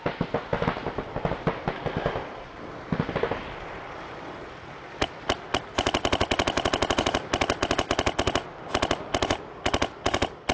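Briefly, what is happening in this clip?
Paintball markers firing rapid strings of shots.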